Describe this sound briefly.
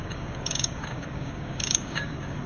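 Hand wrench working a nut in a motorcycle engine's open clutch-side case.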